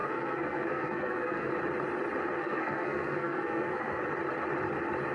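A steady mechanical hum at a constant pitch.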